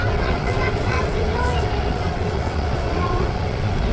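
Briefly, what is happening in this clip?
Rubber-tyred Siemens Cityval metro train heard from inside the car as it pulls away and accelerates.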